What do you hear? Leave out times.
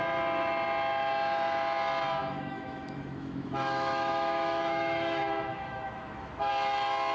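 Diesel freight locomotive approaching with its engine running.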